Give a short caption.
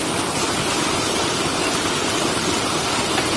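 Irrigation water running steadily over the garden ground, a continuous rush.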